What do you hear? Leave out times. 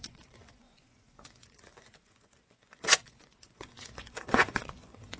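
Trading-card pack wrappers crinkling and tearing in a few short bursts.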